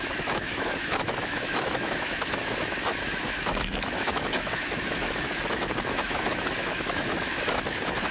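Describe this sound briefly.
Wind buffeting the microphone of a bike-mounted camera while riding at about 30 km/h, with steady road and tyre noise and frequent small knocks and rattles.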